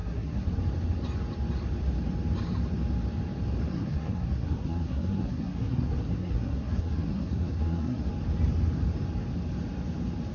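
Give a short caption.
Airliner cabin noise during the takeoff run: a steady, loud low rumble of engines and runway with a thin steady whine above it.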